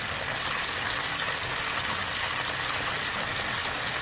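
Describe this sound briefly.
Bathtub faucet running, a steady stream of water with an even rushing hiss that holds unchanged throughout.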